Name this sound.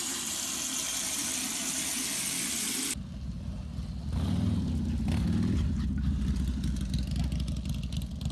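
motorcycle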